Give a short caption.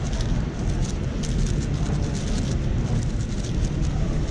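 Fast, continuous plastic clicking of a MoYu AoShi WR M 6x6 speed cube being turned, over a steady low rumble and faint chatter from a large hall.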